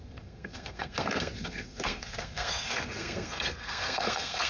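Pages of a coloring book being turned by hand: faint paper rustling, with a couple of sharp page flicks about a second and two seconds in.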